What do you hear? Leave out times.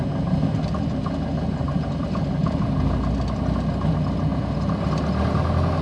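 Piper PA-28's single piston engine running steadily, heard inside the cockpit.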